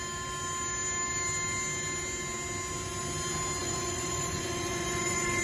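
CNC router's 9 kW spindle running at high speed and cutting a wood board: a steady whine made of several tones over a rushing cutting noise, at fairly even loudness.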